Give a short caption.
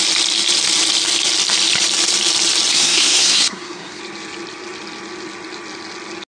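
Chicken pieces sizzling and crackling as they fry in butter and olive oil in a nonstick pan, with small clicks throughout and a steady low hum underneath.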